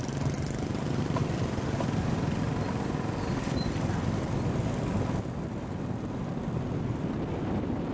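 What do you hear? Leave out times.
Motorbike engine and road noise running steadily while riding.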